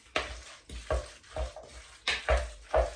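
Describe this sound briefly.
Guacamole being mixed in a bowl with a wooden spoon.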